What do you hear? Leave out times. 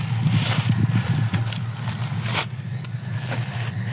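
Deutz-Fahr AX 4.120 tractor's diesel engine idling steadily. Now and then there are short crunches of footsteps through dry corn stubble.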